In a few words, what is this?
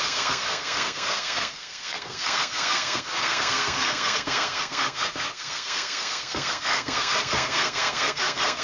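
leaf rubbing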